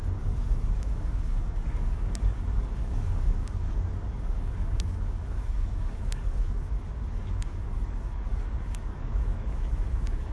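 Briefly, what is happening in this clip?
Car driving steadily on a tarmac road: a continuous low engine and tyre rumble.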